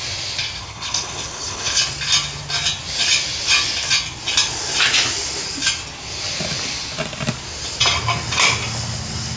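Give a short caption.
Small metal clinks and taps of oxygen sensors being threaded by hand into exhaust header pipes and snugged with an open-end wrench.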